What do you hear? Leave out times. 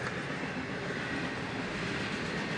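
Florida East Coast freight train rolling past at speed, its wheels clattering on the rail joints over a steady rush of noise, heard from a car running alongside.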